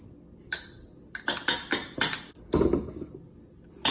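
A small metal spoon clinking against a milk frother jug and a glass cup as milk foam is scooped out. There are about eight light, irregular clinks in quick succession, beginning under a second in and including one duller knock near three seconds.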